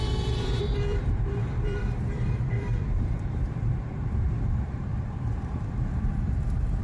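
A car horn sounding for about a second, then a few shorter, fainter toots, over the steady low rumble of a moving car heard from inside the cabin.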